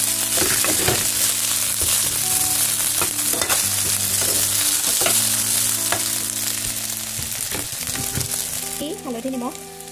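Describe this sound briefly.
Cubed potatoes with sliced onion and ginger sizzling in hot oil in a frying pan, stirred and scraped now and then with a metal spatula.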